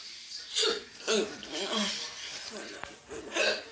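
A person's voice making two short, sharp, loud sounds, one about a second in and one near the end, with brief quieter voiced sounds between them.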